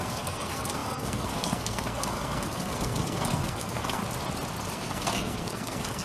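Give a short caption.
Steady rain falling.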